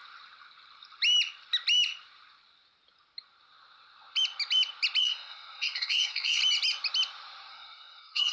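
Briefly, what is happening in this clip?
Australian pied oystercatchers piping.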